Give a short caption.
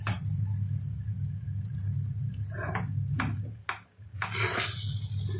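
Kitchen dishes and utensils clinking and knocking in a dozen or so separate light strikes as the dish is handled and plated, over a steady low hum that drops out briefly a few times.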